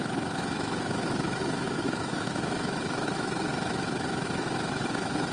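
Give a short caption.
Small engine of a belt-driven concrete mixer running steadily at an even speed.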